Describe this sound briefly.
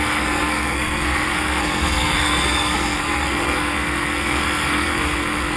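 Sport motorcycle's engine running at a steady cruise, with wind and road noise rushing past.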